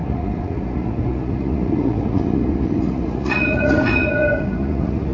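Light rail vehicle approaching with a steady low rumble, sounding its warning bell twice about three and a half seconds in.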